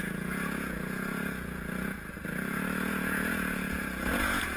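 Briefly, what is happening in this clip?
Yamaha YZ250F four-stroke single-cylinder dirt bike engine running under a rider on a trail, revving up and easing off with the throttle.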